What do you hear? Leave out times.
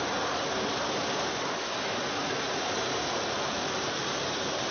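High-frequency welded pipe mill running on test: a steady, dense machine noise from the drives, forming rolls and moving steel strip, with a hiss over it.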